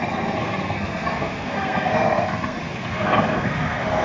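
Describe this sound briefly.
Wind buffeting the microphone: a steady, rumbling noise that swells and drops.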